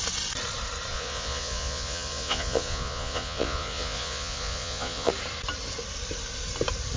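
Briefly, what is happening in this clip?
Meat frying in a pot on a camp stove.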